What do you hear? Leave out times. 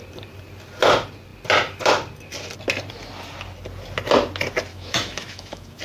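Metal spoon stirring a moist rice, chopped tomato and onion filling in a ceramic bowl, with irregular clinks and short scrapes of spoon against bowl.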